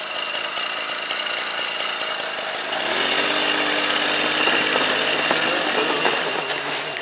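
Small two-stroke engine of a 1954 roller-drive moped running under way. It starts abruptly, and about two and a half seconds in its note settles into a steady pitch.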